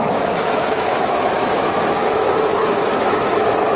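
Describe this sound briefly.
O27 three-rail electric model trains running: a steady mechanical whir of locomotive motors and gearing with metal wheels rolling on the track.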